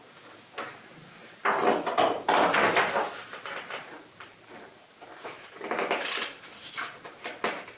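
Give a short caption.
Pages of a cookbook being turned and handled.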